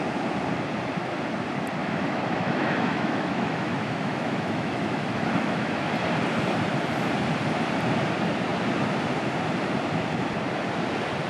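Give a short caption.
Steady roar of heavy ocean surf, big waves breaking and whitewater churning, with no change in level.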